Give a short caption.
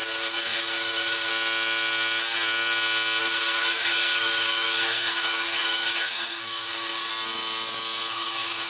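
Small 75-watt benchtop scroll saw running steadily with a hum and a high whine, its blade cutting a thin sheet of G10 fibreglass laminate.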